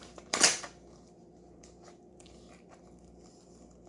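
Plastic shrink wrap on a record box set crackling as it is pulled and torn by hand: one short loud crackle about half a second in, then faint crinkles and rustles of the plastic.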